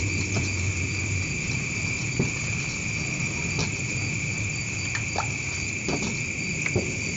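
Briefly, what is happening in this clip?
Wooden spoon stirring sago starch in a stainless-steel bowl.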